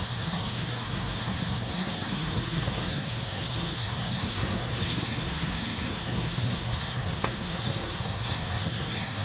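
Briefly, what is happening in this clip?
Steady outdoor background noise: an even hiss over a low rumble.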